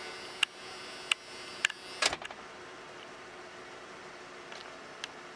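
1994 Ford F-150 pickup idling with a steady hum, broken by a few sharp clicks and then a loud thump about two seconds in, typical of a truck door being opened and slammed.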